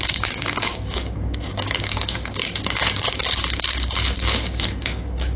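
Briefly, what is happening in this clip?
Plastic wrapper of a pack of mini watercolour marker pens crinkling as it is handled and opened by hand. The crackling comes in several bursts with short pauses between.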